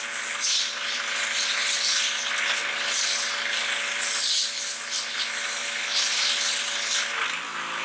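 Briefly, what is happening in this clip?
Pressure washer jetting water onto a pumpkin: the steady hum of the washer's pump under a loud, fluttering hiss and spatter of spray.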